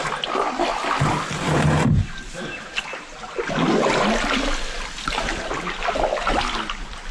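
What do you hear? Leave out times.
Canoe paddles dipping and pulling through calm river water, splashing and dripping with each stroke in an uneven rhythm.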